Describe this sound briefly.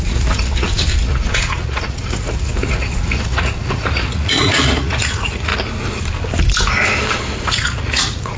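Knife and fork clicking and scraping against a plate while cutting chicken parmesan and spaghetti, with close-miked chewing of the food in between, over a steady low hum.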